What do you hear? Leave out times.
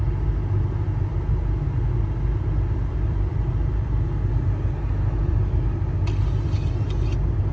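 Steady low rumble of a car engine idling, heard inside the cabin, with a few faint clicks.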